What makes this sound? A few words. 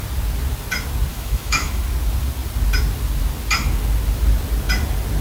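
clock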